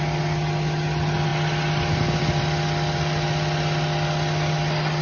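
Mazda3's four-cylinder engine idling steadily with the hood open, a constant even hum with the air-conditioning running.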